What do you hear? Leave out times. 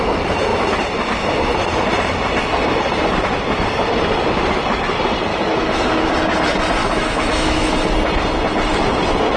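Freight train of container flatcars rolling past, the wheels clicking over the rail joints in a steady clickety-clack.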